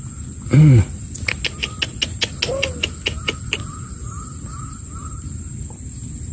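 Animal calls: a short, loud call falling in pitch about a second in, then a quick run of about a dozen sharp clicking notes over about two seconds, with a faint steady high insect tone behind.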